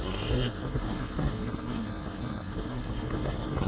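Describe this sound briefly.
Motorcycle engine running steadily at road speed under heavy wind rumble on a bike-mounted microphone.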